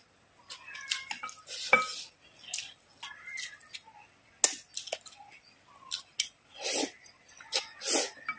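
Close-miked eating sounds: wet chewing and lip smacks, with a single ringing clink of chopsticks against the glass bowl. In the second half come three louder slurps as a mouthful of noodles is sucked in.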